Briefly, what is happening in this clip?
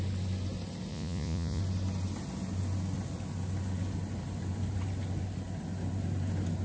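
An engine running steadily with a low hum, over a continuous hiss.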